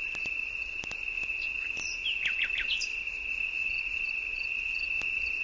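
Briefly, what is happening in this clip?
Insects trilling.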